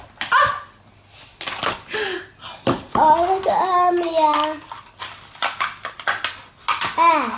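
Clicks and a sharp knock of hard plastic as a plastic toy egg capsule is twisted and pulled open, about two and a half seconds in. A young girl's voice makes wordless exclamations and drawn-out sounds over it.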